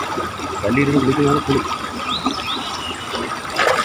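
Shallow river water trickling steadily over rocks, with a sharp splash near the end as water is scooped up and thrown by hand.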